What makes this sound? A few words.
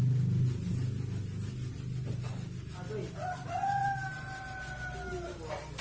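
rooster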